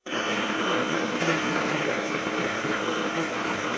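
H-beam end face milling machine running: steady machine noise with a high steady whine, starting abruptly just under half a second in; the whine drops out about one and a half seconds in while the rest carries on.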